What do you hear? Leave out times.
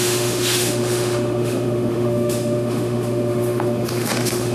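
Thick 20 mil clear protective film being peeled and handled off a car's paint-protected body panel: short swells of crackly rustling.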